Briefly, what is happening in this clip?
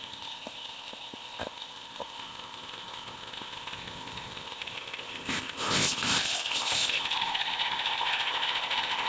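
Small live-steam garden-railway locomotive hauling a train of hopper wagons, approaching and passing close by. Its clatter grows steadily louder.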